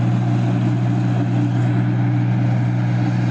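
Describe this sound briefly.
New Holland rice combine harvester running steadily at work in a paddy field: a loud, even engine drone with a low hum that holds the same pitch throughout.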